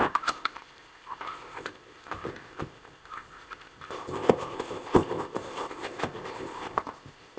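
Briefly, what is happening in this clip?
Close-up crinkling and rustling of tape-covered paper craft pieces being handled, with small taps and scratches from paper fingernail tips.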